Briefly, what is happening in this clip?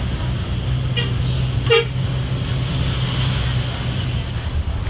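Steady low drone of a Mercedes-Benz OH 1526 bus's diesel engine and road noise, heard from inside the moving coach.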